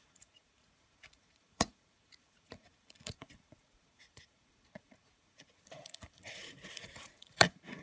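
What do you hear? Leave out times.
A knife blade scraping and slicing through packing tape on a cardboard box, with scattered sharp clicks and short scratchy scrapes separated by quiet gaps.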